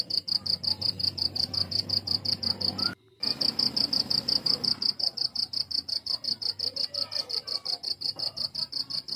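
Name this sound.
cricket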